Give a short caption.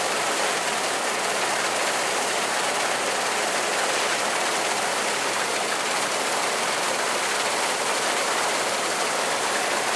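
Rostselmash Vector 420 combine harvester running steadily while cutting and threshing grain: an even, loud mechanical noise with a faint low engine hum underneath.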